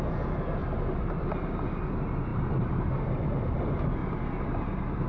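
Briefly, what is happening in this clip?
Steady low rumble of wind buffeting the microphone, mixed with the noise of a fishing boat at sea, with no distinct separate events.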